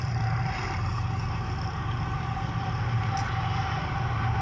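Diesel locomotive of a freight train approaching down the line: a steady low engine rumble that grows gradually louder.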